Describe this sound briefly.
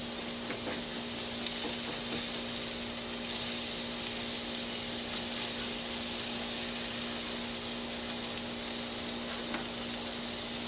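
Bison burger patties sizzling steadily on a hot grill grate as they are flipped with a spatula, with a steady low hum underneath.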